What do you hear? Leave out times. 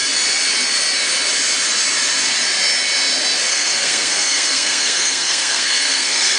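Gas torch flame hissing steadily as it heats brass parts for silver soldering.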